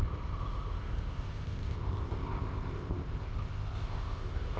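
Motorcycle running along a road, a steady low rumble of engine and wind on the microphone, with a few light knocks.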